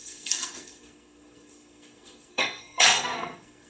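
Baby carrots tipped from a bowl into a large stainless steel stockpot, a short rattle about half a second in, followed by two sharp clatters of dishware near the end, the second louder and ringing briefly.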